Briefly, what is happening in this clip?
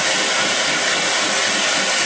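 Loud, steady hiss of steam escaping from the BR Standard Class 8 steam locomotive 71000 'Duke of Gloucester' standing in a platform.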